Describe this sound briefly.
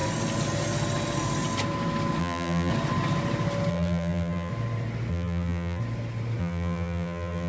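Claas Arion 440 tractor's diesel engine running under load, heard from inside the cab, while it pulls a four-furrow plough.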